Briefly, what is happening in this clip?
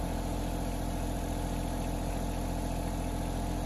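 Yanmar SA324 compact tractor's three-cylinder diesel engine running steadily at idle while the YL210 front loader's hydraulics are worked to hook on and curl up the quick-attach bucket.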